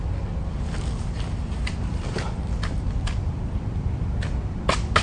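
Scraping and rustling of soil and leaf litter from digging a fire pit, with a few sharp clicks near the end, over a steady low rumble.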